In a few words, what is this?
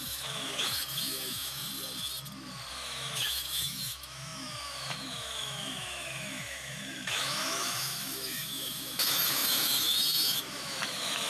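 power saw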